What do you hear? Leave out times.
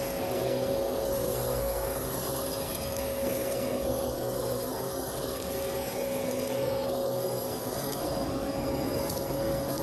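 Dyson DC14 upright vacuum cleaner running steadily with a high motor whine while it cleans fine dirt and fluff from carpet.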